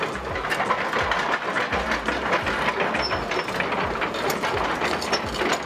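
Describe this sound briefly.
Tracked excavator running: a steady low diesel engine rumble with dense, irregular metallic clanking and rattling.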